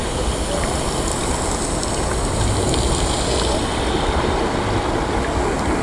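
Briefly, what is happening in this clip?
Seawater sloshing and churning around a camera held at and below the surface as a person swims.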